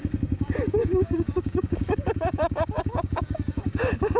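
Dirt bike's single-cylinder engine idling with a fast, even beat.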